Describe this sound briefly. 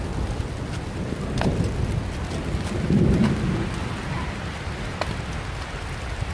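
Rain falling steadily, with single drops ticking sharply now and then.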